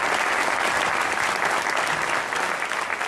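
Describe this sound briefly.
Concert audience applauding, a dense patter of many hands clapping.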